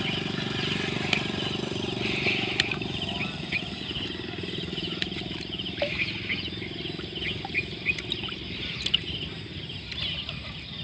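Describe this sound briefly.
Outdoor animal ambience: many short high chirps and calls throughout.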